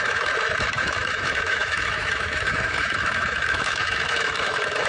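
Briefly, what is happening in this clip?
Electric hub motors of a hoverboard driving a go-kart attachment, a steady whine over the noise of small wheels rolling on asphalt.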